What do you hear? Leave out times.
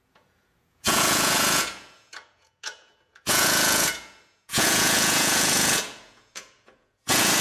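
Pneumatic air wrench running in repeated bursts, tightening the U-bolt clamp nuts on a new exhaust muffler.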